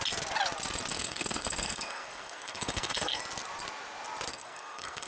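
Ratchet wrench clicking in three quick runs while bolts on the motorcycle engine's water pump cover are being undone.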